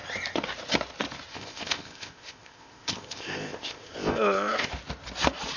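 Cardboard box being opened and handled by hand: flaps pulled back and the box shifted, with scattered knocks, taps and scrapes of cardboard, as a metal fire extinguisher is slid out near the end.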